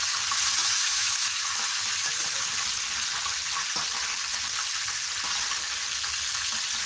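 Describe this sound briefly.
Small whole frogs frying in hot oil in an aluminium wok.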